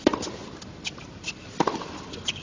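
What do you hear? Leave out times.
A tennis rally on a hard court.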